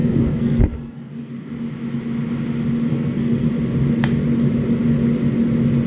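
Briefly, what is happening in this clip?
TIG welding machine humming steadily with its cooling fan running while a steel shift shaft is TIG-welded.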